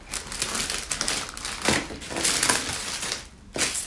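Crinkling and rustling of things being handled, in irregular bursts with a short lull near the end.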